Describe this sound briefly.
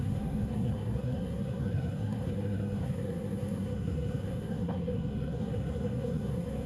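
Truck engine running steadily to power its boom crane, with a steady high hum from the hydraulics over the engine drone, as the crane slowly lowers a concrete burial vault on chains.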